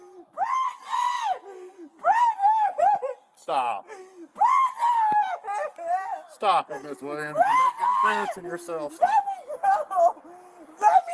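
A woman screaming and shouting in repeated high-pitched cries of distress as she is held down and restrained.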